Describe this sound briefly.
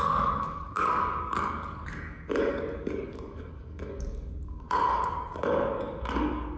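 A chunk of white chalk being bitten off, with a sharp snap.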